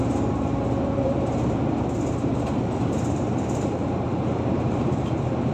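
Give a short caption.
Car driving at speed on a highway: steady tyre and engine noise with a low, even hum.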